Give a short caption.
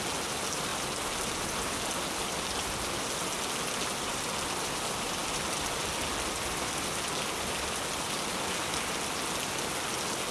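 Steady rain falling: an even, unbroken hiss with faint scattered drop taps.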